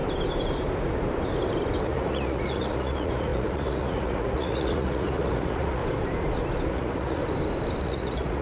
Île Renote, Trégastel, France - Birds and distant Sea [Ile Renote ]
Des oiseaux et la mer entendu depuis l'autre versant de la presqu'île.
Birds and the sea heard from the other side of the peninsula.
April 2019.